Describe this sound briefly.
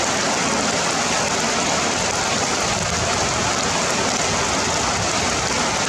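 Heavy rain falling steadily on dense forest foliage, an unbroken wash of water on leaves.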